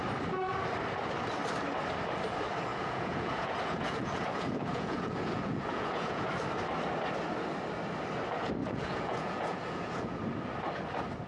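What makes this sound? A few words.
diesel train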